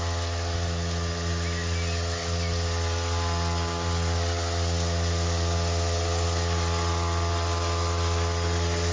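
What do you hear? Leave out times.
Battery-powered backpack sprayer's electric pump running steadily, a constant buzzing hum, with a thin hiss from the spray nozzle.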